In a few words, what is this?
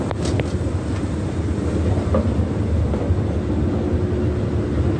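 escalator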